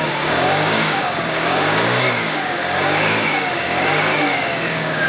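TaoTao scooter's small single-cylinder engine being revved up and down with quick throttle blips, about one a second, then dropping back toward idle near the end. It is being run to bring on a fault in which it idles down and then dies.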